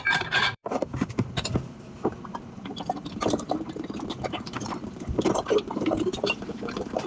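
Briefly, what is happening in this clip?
Ceramic canisters, bowls and glass bottles being handled and set down on a counter: a run of sharp clinks, taps and knocks, broken by several abrupt cuts.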